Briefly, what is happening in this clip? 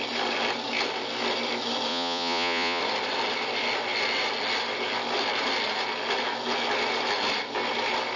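Harbor Freight drill press spinning a router bit, its motor running steadily while the bit cuts and smooths the edge of a hand-held wooden spoon blank.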